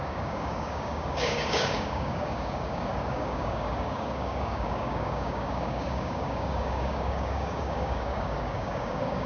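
Steady noise of street traffic, cars and motorcycles, with a short hiss about one and a half seconds in.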